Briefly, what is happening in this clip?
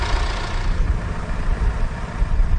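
A vehicle engine idling steadily, a low rumble with a hiss over it.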